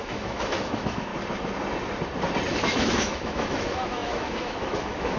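Wheels of an LHB passenger coach running over the track, heard from on board the moving train: a steady rumble with clickety-clack, swelling into a louder clatter about three seconds in.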